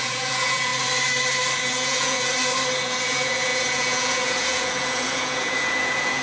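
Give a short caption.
Walkera QR Ladybird micro quadcopter's four small motors and propellers whirring steadily in flight, a thin buzzing whine.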